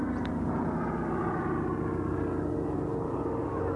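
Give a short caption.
Propeller aircraft engine droning steadily overhead during an aerobatic display.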